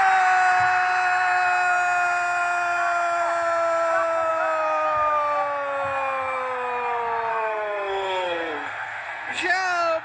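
A Brazilian TV football commentator's drawn-out goal shout, 'goooool', held as one long note for about nine seconds and slowly falling in pitch. Ordinary commentary speech starts again near the end.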